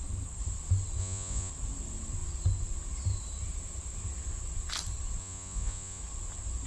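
Insects droning in a steady, high-pitched chorus, with a few short falling chirps over it. A low rumble with occasional thumps runs underneath, and a single sharp click comes about four and a half seconds in.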